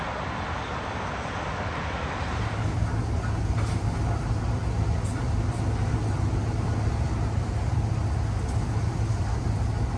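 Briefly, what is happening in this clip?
Steady city road-traffic noise with no clear single event.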